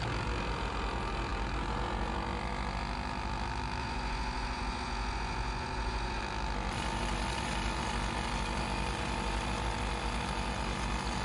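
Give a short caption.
ARB CKMAT12 twin 12-volt air compressor running under load, drawing close to 40 amps, a loud steady mechanical drone with a low hum. One of its two pumps is failing.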